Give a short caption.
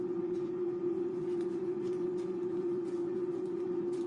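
Cosori 5.8-quart air fryer running while it preheats: a loud, steady hum on one strong pitch. Over it come scattered crackles and clicks from the plastic vacuum-sealed bag holding the frozen steak as it is handled.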